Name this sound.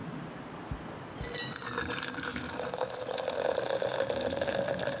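pouring liquid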